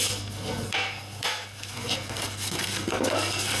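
A bone folder rubbed firmly along the score lines of folded cardstock, burnishing the creases with repeated scraping strokes, with two sharp clicks about a second in.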